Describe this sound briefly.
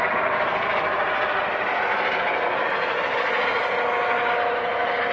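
Light twin-turbine helicopter of the EC135 type, with its shrouded fenestron tail rotor, climbing away after lift-off: steady turbine whine over rotor noise.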